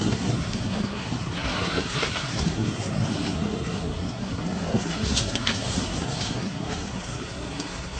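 Wind buffeting the microphone in an uneven, gusty low rumble, with a faint steady hum joining for a couple of seconds near the end.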